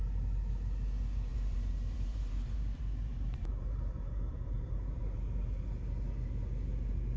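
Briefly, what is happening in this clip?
Car engine running, heard from inside the cabin.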